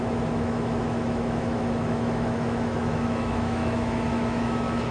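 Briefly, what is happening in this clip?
Steady mechanical hum made of a low drone and several fixed tones.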